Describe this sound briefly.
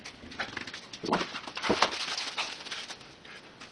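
Wet plaster cloth being dipped in a tray of water and smoothed by hand over foam: irregular wet rubbing and splashing.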